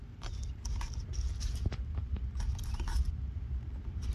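Fillet knife cutting through a flathead catfish's head, with scattered small clicks and scrapes as the blade works through the flesh and bone, over a steady low rumble.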